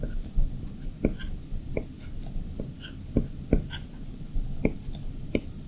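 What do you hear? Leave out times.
Stylus tapping and stroking on the glass screen of a 12.9-inch iPad Pro while drawing.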